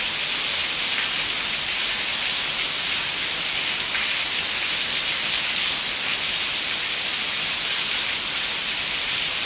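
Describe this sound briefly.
Heavy rain falling steadily: an even, high hiss of many drops with scattered faint drop ticks.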